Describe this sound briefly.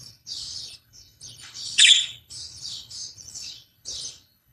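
Budgerigars chirping and chattering in many quick, short calls, with a few louder rustling bursts.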